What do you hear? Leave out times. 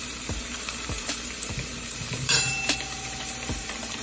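Green plantain chunks on their first fry in hot oil in a small skillet: steady bubbling with scattered small pops.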